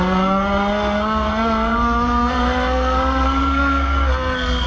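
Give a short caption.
Dirt-track race car's engine heard from inside the cockpit at speed, its pitch climbing steadily under throttle.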